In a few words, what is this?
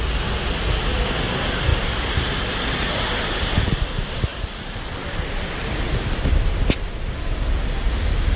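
wind noise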